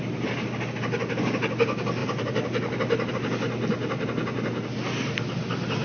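A dog panting rapidly and faintly during play, in a quick even rhythm that fades out about four and a half seconds in.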